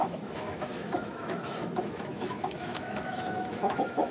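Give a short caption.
Aseel roosters clucking in short runs of notes.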